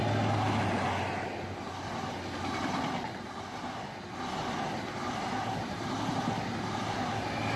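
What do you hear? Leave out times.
A First Great Western InterCity 125 High Speed Train passing close at speed.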